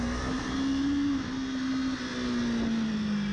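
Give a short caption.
Motorcycle engine running under a changing throttle on a winding road.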